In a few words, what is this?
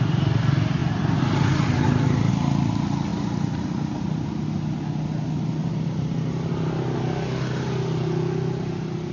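vehicle engine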